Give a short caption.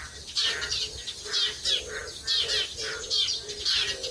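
Chorus of Korean narrow-mouthed toads (boreal digging frogs) calling in wet vegetation: many overlapping calls.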